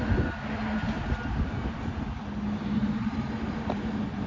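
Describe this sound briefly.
Steady low engine rumble with a constant hum running through it.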